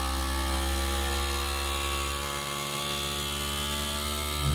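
FoodSaver FM2000 vacuum sealer's pump running with a steady hum, pulling the air out of a mason jar through its jar-attachment hose. It grows slightly louder near the end as the vacuum builds.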